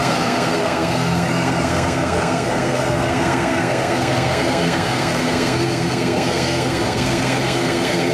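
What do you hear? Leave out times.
ATR 72-600's twin Pratt & Whitney PW127 turboprops running close by, a steady drone of layered propeller tones.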